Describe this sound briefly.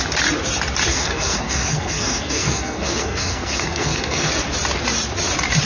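Aerosol spray paint can hissing as paint is sprayed in quick short bursts.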